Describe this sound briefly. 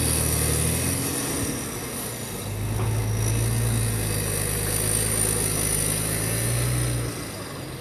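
Diesel engines of heavy earthmoving machinery running under load.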